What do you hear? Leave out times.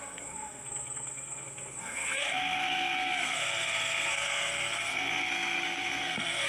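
Turnigy brushless electric motor running from a speed controller, a whine whose pitch glides up, holds at steady steps and drops again as the speed is changed from the phone.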